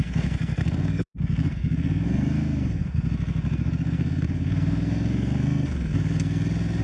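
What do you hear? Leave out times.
Honda Transalp XL750's parallel-twin engine under way off-road, its revs rising and falling again and again as the throttle is opened and closed.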